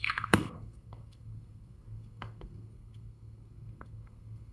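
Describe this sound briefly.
Hard plastic toys handled over a glass dish: scattered clicks and knocks of plastic, a few sharper ones early on.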